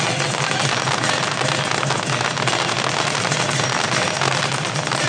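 Fireworks going off in a dense, continuous crackle of many rapid small pops, with a steady low hum underneath.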